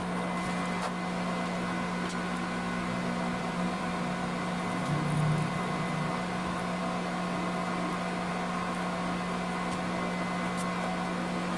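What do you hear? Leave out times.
Drilling machine's spindle running steadily while a twist drill cuts tap-drill holes through a steel part.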